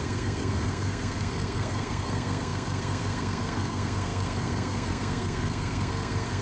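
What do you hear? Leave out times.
Small air compressor running steadily, a continuous low motor hum.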